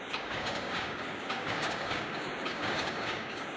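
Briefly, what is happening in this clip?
Automatic wire mesh welding machine running and welding fence mesh: a steady, rapid, rhythmic mechanical clatter.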